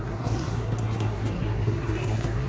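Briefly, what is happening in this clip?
Outboard motor of a pontoon boat running steadily as it cruises past on the lake, a low steady hum.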